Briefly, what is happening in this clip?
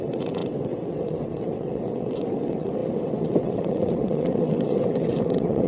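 Longboard wheels rolling steadily along an asphalt lane, a continuous rumble, with a couple of sharp clicks late on.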